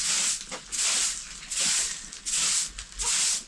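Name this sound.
swishing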